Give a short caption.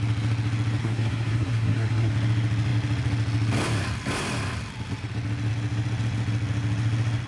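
Ducati 1199 Panigale's 1199cc L-twin engine starts and idles steadily.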